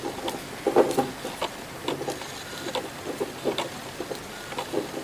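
Light, irregular rustling and small clicks of fingers handling a soldered rechargeable battery pack while insulating its wired end.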